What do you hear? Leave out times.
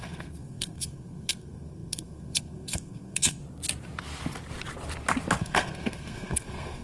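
A hand picking through dry wood splinters and rubble.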